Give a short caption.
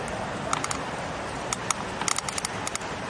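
E-bike riding along a city street: steady road and traffic noise.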